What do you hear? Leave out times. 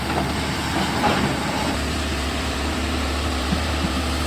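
LiuGong crawler excavator's diesel engine running steadily.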